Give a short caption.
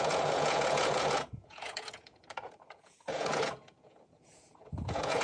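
Electric sewing machine stitching a seam through layered fabric in start-stop runs.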